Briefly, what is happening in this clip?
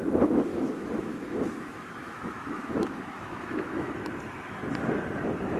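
Outdoor background noise.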